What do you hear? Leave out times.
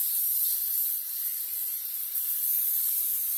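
Pork chops frying in sesame seed oil in a hot electric skillet, a steady high sizzle.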